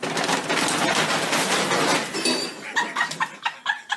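Stiff brown paper bag crinkling and rustling as a kitten scrambles inside it, followed near the end by a quick run of short, pitched squeaks, about five a second.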